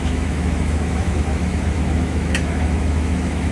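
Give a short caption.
Steady low drone of running machinery.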